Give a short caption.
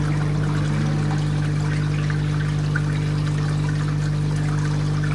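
Garden pond water trickling and splashing steadily into the pond, over a steady low electrical hum.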